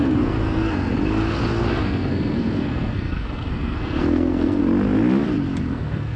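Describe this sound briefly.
Dirt bike engine running under riding.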